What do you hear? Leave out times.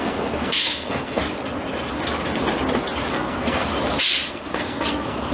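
Narrow-gauge train running slowly, heard from an open carriage right behind the locomotive.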